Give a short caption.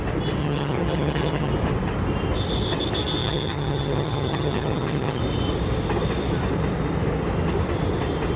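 A WDP4D diesel-electric locomotive passes at speed.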